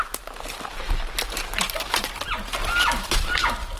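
Footsteps moving through forest undergrowth, with twigs and brush crackling and snapping underfoot. A loud brushing rustle comes near the end, and a few short high chirps sound now and then.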